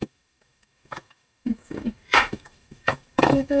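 A few light, scattered clicks and knocks of craft supplies (ink pads and brushes) being picked up and set down on a tabletop, with a sharper clack about halfway through.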